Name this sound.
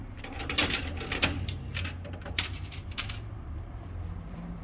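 coin pusher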